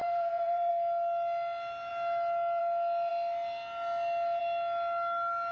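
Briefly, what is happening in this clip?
Federal Signal 2001-DC electromechanical siren sounding a loud, steady alert tone at one pitch with overtones.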